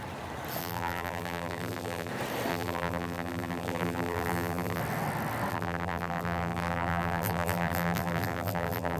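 Steady wind and lapping-water noise, joined about five and a half seconds in by the low, steady drone of an engine, with a few faint clicks near the end.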